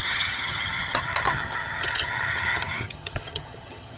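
Light plastic clicks of Lego minifigures and bricks knocking against the board as they are moved by hand, several scattered clicks. A faint steady higher-pitched sound runs underneath for about the first three seconds, then cuts off.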